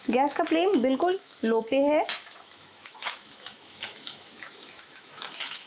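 Sliced garlic frying in hot oil with panch phoran, bay leaf and dried red chillies in a non-stick pan: a steady sizzle with scattered crackles and spatter ticks, stirred with a silicone spatula. A woman's voice speaks over the sizzle for the first two seconds or so.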